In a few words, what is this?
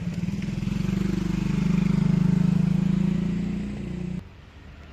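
vehicle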